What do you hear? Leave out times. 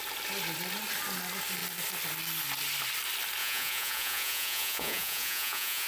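Minced meat sizzling in hot oil with browned onions in a steel pot.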